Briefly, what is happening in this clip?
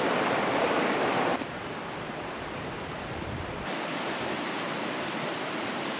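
A small creek's water running steadily.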